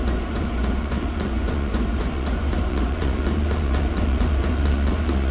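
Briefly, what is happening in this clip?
VEVOR diesel air heater running at its highest setting, pretty noisy: a steady low drone of the blower fan and burner.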